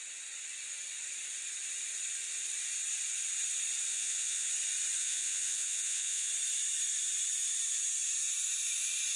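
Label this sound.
electric motor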